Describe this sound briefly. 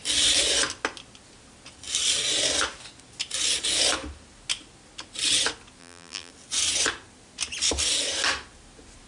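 Kitchen knife cutting food on a wooden cutting board.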